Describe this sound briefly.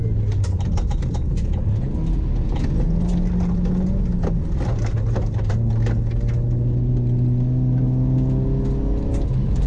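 Rally car engine heard from inside the cabin at full stage pace, its pitch climbing through the gears and dropping on gear changes and lifts, with sharp ticks and rattles of gravel striking the car.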